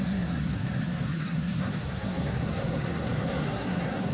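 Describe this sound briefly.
Truck cab noise: a diesel engine running at low speed.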